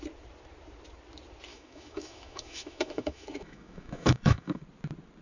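Creative Memories 12-inch paper trimmer cutting a strip of cardstock: faint scraping and ticking as the cutting head slides along the rail, then two sharp clicks a little over three and a half seconds in.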